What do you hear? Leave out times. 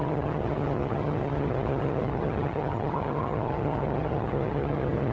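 Snowstorm wind blowing in a loud, steady, low rush.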